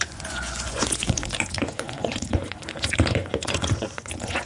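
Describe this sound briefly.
Close-miked biting and chewing of whole raw abalone: crisp, crunchy bites mixed with wet chewing and mouth sounds.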